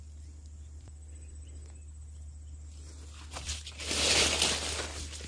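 Footsteps and rustling of leaves and grass as someone pushes through dense undergrowth. The rustling starts about three and a half seconds in and comes in several swells. Before it there is only a low steady hum and a faint thin high tone.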